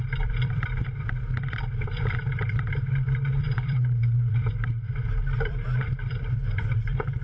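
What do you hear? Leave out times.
Toyota Yaris off-road race car heard from inside the cabin while driving hard: the engine runs loud and steady, its revs swinging up and down now and then, over frequent knocks and rattles.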